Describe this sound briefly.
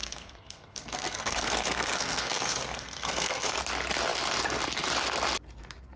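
Packaging being handled and torn open: several long stretches of crinkling and tearing wrap.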